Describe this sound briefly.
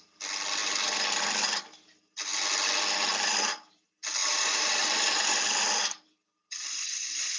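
A gouge cutting a spinning wooden spindle on a lathe.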